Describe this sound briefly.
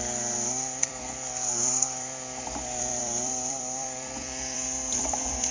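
Two-stage snowblower's small gas engine running steadily, its pitch wavering slightly, with a few light clicks and knocks.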